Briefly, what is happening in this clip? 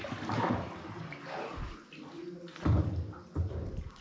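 Kayak paddles dipping and splashing through the water inside a rock tunnel.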